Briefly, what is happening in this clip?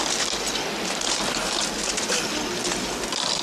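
Footsteps of people walking on a snowy, gritty sidewalk.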